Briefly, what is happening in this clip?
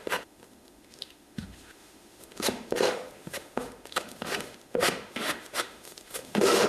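Small metal filling knife scraping and stirring Gyproc Easifill filler in a plastic pot, with only a little water in it, so the mix is still stiff and powdery: a run of quick gritty scrapes.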